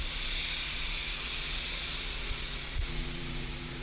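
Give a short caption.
Steady low electrical hum with a faint fan-like hiss, and a few soft computer keyboard keystrokes as a short command is typed.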